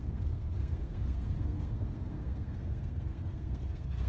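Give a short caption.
Van engine and tyre noise heard from inside the cab on a single-track road. The engine note rises and falls with throttle and gear changes.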